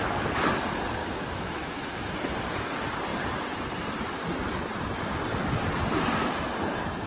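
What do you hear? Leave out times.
Sea waves washing onto the beach, the surf swelling now and then, with wind buffeting the microphone.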